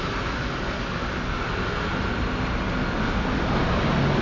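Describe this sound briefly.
Road traffic: cars and buses driving past with a steady engine rumble.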